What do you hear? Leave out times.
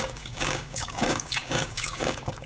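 Close-miked mouth sounds of eating soft jelly: wet, squishy bites and slurps with many small, irregular clicks.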